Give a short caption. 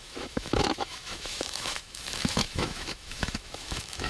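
Shovel digging into soil: irregular crunching scrapes with a few sharp knocks.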